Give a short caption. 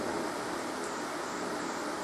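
Steady hiss with a faint hum from a home-built valve guitar amplifier and its speaker, switched on with its parts not yet grounded, so touching them makes it pick up noise.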